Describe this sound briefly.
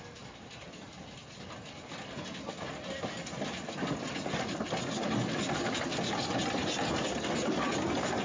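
Narrow-gauge 0-4-0 tank steam locomotive and its coaches passing slowly.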